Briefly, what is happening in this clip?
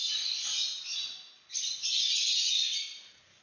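Caged finches chirping and calling together in a dense, high-pitched chatter that comes in bouts with short lulls between them.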